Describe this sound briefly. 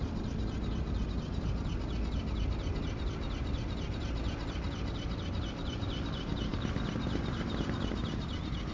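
Outdoor ambience of wind rumbling on the microphone, with distant birds calling.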